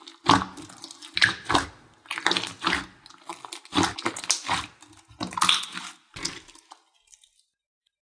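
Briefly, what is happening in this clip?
Clear slime being squished, stretched and pressed by hand in a glass bowl.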